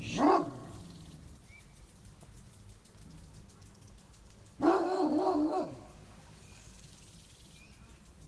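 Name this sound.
dog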